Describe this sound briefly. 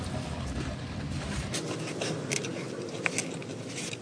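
A person biting and chewing fried chicken close to the microphone, with scattered short mouth clicks and crackles.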